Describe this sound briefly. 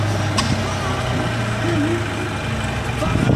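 Outdoor background of a running engine: a steady low hum.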